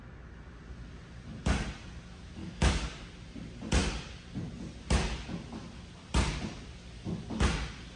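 Sharp, loud hits at an even beat, about one every 1.2 seconds, over a low steady background.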